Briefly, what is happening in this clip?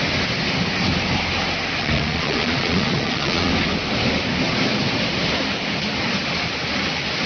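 Heavy rain pouring down onto a paved street, a steady dense hiss with a low rumble underneath.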